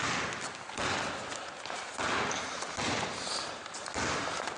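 Basketball bouncing on a hard gym floor about once a second, five times, each bounce echoing through the large hall.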